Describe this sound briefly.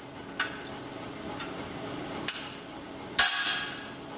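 Power hammer forging a red-hot carving axe blank.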